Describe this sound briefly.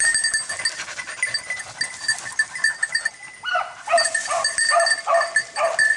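Beagles baying at a wild boar, the sound of hounds holding game at bay.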